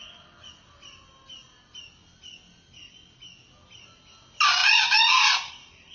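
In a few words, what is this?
junglefowl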